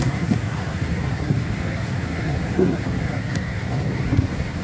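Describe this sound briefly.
Steady low drone of a running refrigerated truck.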